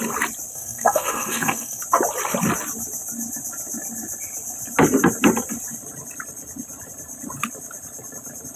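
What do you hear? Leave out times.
Steady, faint, high-pitched insect chorus from the mangroves.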